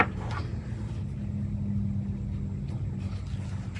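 Precut cotton fabric pieces being handled and turned over on a wooden table, with one sharp tap about a quarter second in and a faint tick near the end, over a steady low hum.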